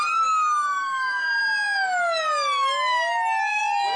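Two HM Coastguard vehicle sirens on a slow wail, each sweeping up and down in pitch over a couple of seconds and running out of step with the other, so the two tones cross.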